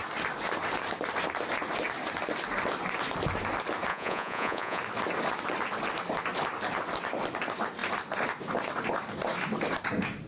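Audience applauding, a dense patter of many hands clapping, steady throughout and dying away near the end.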